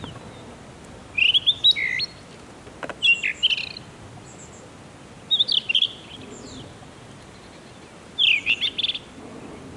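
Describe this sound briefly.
Rufous-tailed scrub-robin singing.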